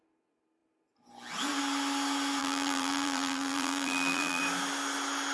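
Router spindle of a Onefinity CNC machine spinning up about a second in, then running at a steady speed with an even whine. The V bit has not yet started cutting.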